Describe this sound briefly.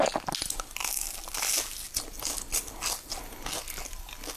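Close-up biting and chewing of a crusty, crumb-topped bread bun: the crisp crust crackles in many small crunches.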